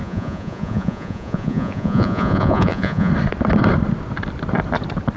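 Wind buffeting the microphone on a small fishing boat, with irregular knocks and rattles that are loudest around the middle.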